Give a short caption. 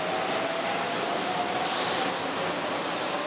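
Keihan electric commuter trains at a station platform: a train accelerating away with the whine of its traction motors climbing in pitch over a steady rolling rumble.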